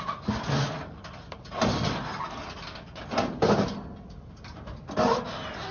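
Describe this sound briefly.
Pickup truck towing a loaded car-hauler trailer slowly over rough rock: irregular loud bursts of vehicle and trailer noise as the rig lurches over the ground.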